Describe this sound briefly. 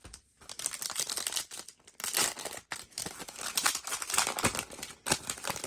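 Foil-lined Topps Chrome Sapphire trading-card pack wrapper being torn open and crinkled by hand.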